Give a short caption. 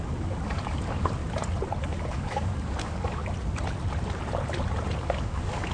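Choppy water lapping and splashing at the shore in many small, irregular splashes, over a steady low wind rumble on the microphone.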